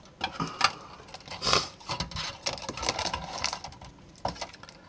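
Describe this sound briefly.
Irregular clicks, scrapes and light rattles of hands handling an LCD monitor's sheet-metal chassis and pulling its cable connectors.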